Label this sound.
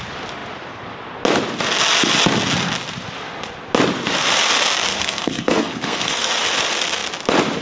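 fireworks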